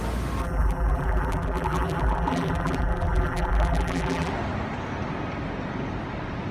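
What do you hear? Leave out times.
Tram convoy passing on the rails, a Hermelijn tram towing an older BN coastal tram.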